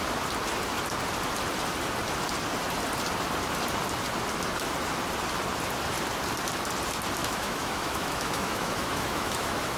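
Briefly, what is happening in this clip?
Recorded rain falling steadily: an even hiss with scattered sharp drop ticks, unchanging in level throughout.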